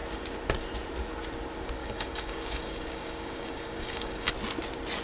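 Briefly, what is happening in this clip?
Paper card and plastic sleeve being handled on a tabletop: soft rustling with a few sharp clicks and taps.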